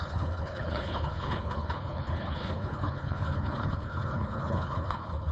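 Man-made volcano attraction erupting: a deep, steady rumble with scattered sharp crackles and pops.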